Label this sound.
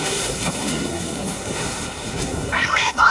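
children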